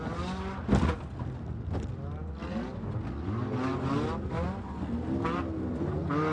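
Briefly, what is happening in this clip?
Scrap-rally race car's engine heard from inside the cabin, revving up and falling back repeatedly.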